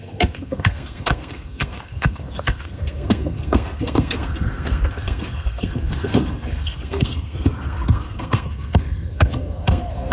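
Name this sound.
tamping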